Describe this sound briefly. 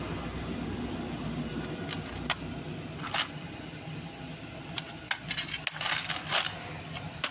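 Metal parts of a dismantled diesel fuel-injection pump clinking against one another and the metal tray as they are picked up and handled. There are a few single clicks.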